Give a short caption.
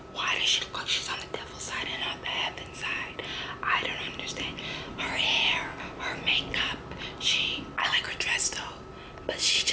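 A woman whispering: hushed, breathy speech in short phrases.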